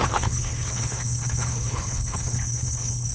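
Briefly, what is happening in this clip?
Steady high-pitched chorus of insects at dusk, with a few scattered knocks and rustles close by.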